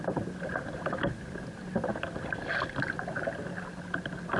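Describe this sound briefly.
Water splashing and slapping against a kayak hull on choppy sea as it is paddled.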